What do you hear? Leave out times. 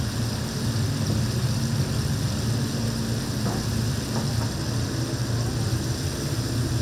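Battered chicken deep-frying in a vat of hot oil.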